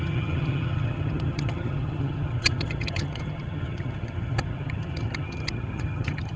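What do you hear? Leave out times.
Diesel locomotives of a Union Pacific rock train running with a steady low engine drone, mixed with road traffic noise.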